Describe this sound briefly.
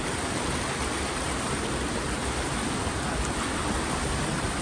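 Steady rush and splash of flood water pushed aside by a Toyota Fortuner's front tyre as the SUV wades through a flooded street, heard close to the wheel.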